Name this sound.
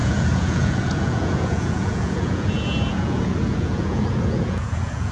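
jet engine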